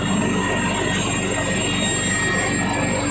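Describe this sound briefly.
Centre lathe running with its four-jaw chuck spinning: a steady mechanical hum from the motor and gearing, with a fast, even pulsing.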